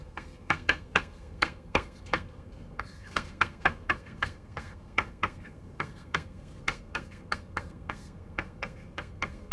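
Chalk writing on a blackboard: a string of sharp, irregular taps and clicks, several a second, as the chalk strikes and lifts off the board.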